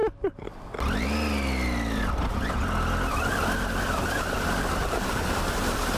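Triumph Tiger 800's three-cylinder engine running as the motorcycle rides through a shallow rocky stream, its tyres splashing through the water. About a second in the engine note rises and falls once.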